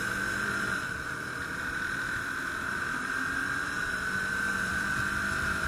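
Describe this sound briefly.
KTM RC 390's single-cylinder engine running under way, over steady road and wind noise.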